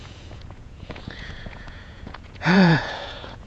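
A man's short, breathy voiced exhalation, its pitch rising and falling once, about three-quarters of the way through; the rest is quiet background.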